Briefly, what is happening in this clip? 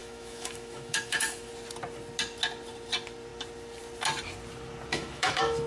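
Ratchet wrench clicking and metal tools clinking as the rear brake caliper bolts are tightened: irregular sharp clicks, some in quick clusters, over a faint steady hum.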